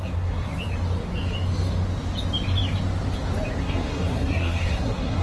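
Small birds chirping, short high calls scattered throughout, over a steady low hum.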